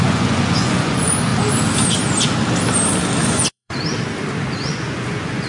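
Steady outdoor background noise with a few high whistling calls, cut off by a moment of silence about three and a half seconds in; after it, a short high rising chirp repeats about once a second over the background.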